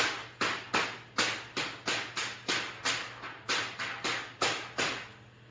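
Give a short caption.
Epson P405 DTF inkjet printer printing.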